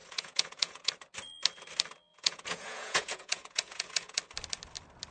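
Typewriter keys clacking in quick, uneven strokes, with a short pause and a brief ringing tone about one and a half seconds in.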